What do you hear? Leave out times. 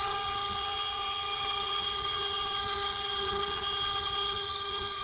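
HSD 10 hp spindle on a CNC router milling 6061-T6 aluminum plate with a double-spiral end mill.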